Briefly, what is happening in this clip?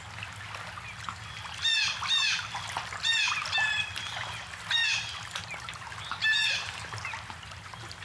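Birds calling.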